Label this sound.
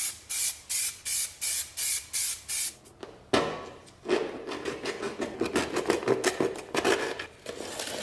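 spray paint can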